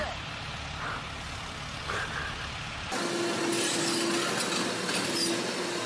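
Low rumble with a few faint voices, then after a sudden change a Doosan hydraulic crawler excavator working at a demolition. Its engine and hydraulics give a steady hum that breaks off and comes back, over cracking and crunching as concrete and brick are broken.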